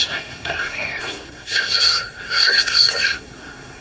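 Voices and sound from a video playing through a laptop's small built-in speakers, thin and tinny with almost no bass. The sound cuts off suddenly about three and a half seconds in.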